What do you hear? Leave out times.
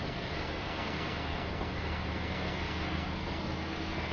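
KiHa 40 diesel railcar running, heard from inside the car: a steady diesel engine drone over wheel and rail noise. A few tones rise slowly in pitch as the train gathers speed.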